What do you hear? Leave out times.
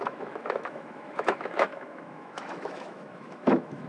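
A large hooked snook thrashing and splashing at the surface beside a small skiff, with irregular splashes, knocks and scuffs on the boat and wind on the microphone.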